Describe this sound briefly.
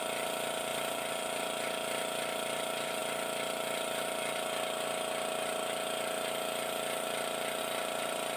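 Spray-painting with an air-fed gravity spray gun: a compressor motor running steadily under the hiss of the gun spraying paint.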